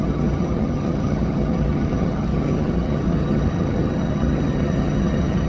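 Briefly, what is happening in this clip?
Metal lathe running steadily with a constant machine hum, turning a tractor final drive part while a small step is machined into it to push the bearing in for preload.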